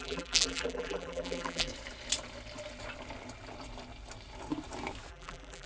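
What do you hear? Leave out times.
Steaming water poured from a metal kettle into an enamel coffee pot.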